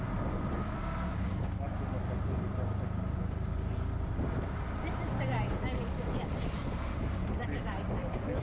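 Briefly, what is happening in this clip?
Engine of a small open-sided passenger vehicle running, with road noise.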